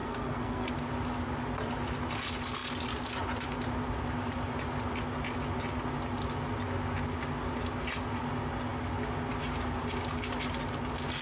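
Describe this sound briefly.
Clear plastic sleeve of a Rotring Tikky mechanical pencil crinkling in the hands, with scattered small clicks and taps as the pencils are handled, over a steady low hum.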